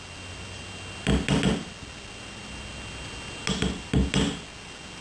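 Light hammer taps on a steel bench block, flattening and hardening the curve of a metal-wire earring hook: three quick taps about a second in, then four more a couple of seconds later, each with a short metallic ring.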